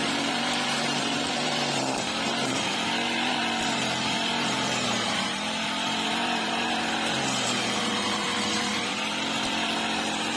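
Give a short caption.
Engine-driven brush cutter cutting grass, running continuously with its engine speed wavering up and down as it is swung through the grass.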